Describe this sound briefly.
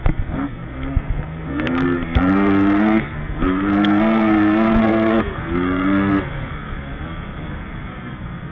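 Honda CRF250 single-cylinder four-stroke motocross bike engine heard on board, revving up and dropping back again and again as the rider works the throttle around the track.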